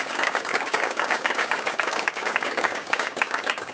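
Audience applauding: many hands clapping steadily together.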